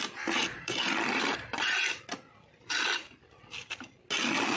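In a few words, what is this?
trowel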